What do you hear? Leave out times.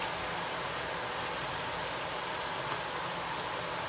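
Diced bottle gourd (upo) cubes tipped from a bowl into a steel pot, landing with scattered light clicks and taps over a steady hiss.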